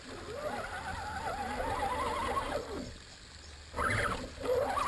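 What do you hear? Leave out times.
Electric motor and gears of a radio-controlled scale truck whining, the pitch rising and falling with the throttle as it drives through shallow stream water, with some water noise.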